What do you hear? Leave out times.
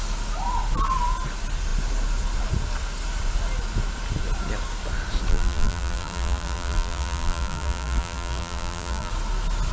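Steam locomotive running slowly in to the platform, with a steady hiss of steam.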